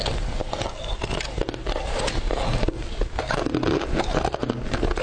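Freezer frost crunched and chewed in the mouth, close to a clip-on microphone: a dense run of small crackles and crunches.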